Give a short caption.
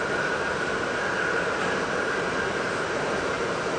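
R68 subway car running through a tunnel, heard from inside the car: a steady rumble of wheels on rails with a steady high whine over it.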